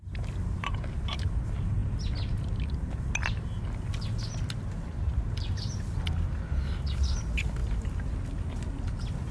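Scattered short bird chirps over a steady low rumble of open-air background, with a few light sharp clicks as a bamboo stick picks at cooked snail shells.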